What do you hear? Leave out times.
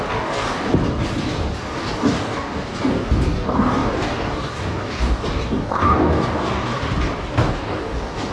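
Bowling balls rolling down the lanes with a steady low rumble, and sharp clatters of pins being hit, amid the din of a busy bowling centre.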